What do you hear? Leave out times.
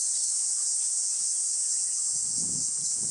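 A dense, steady, high-pitched chorus of insects, with a few faint bird chirps and some soft low rumbles, the longest of them late on.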